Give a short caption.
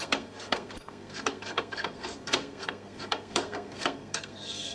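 CPU cooler mounting screws being unscrewed by hand.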